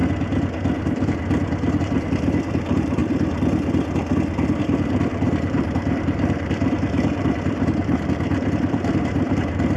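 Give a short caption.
1965 Harley-Davidson XLCH Sportster's Ironhead V-twin running steadily, its exhaust note mixed with the clack of its valvetrain.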